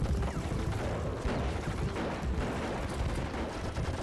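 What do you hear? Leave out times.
Dense gunfire from many rifles in a firefight, with shots overlapping in a continuous fusillade that does not let up.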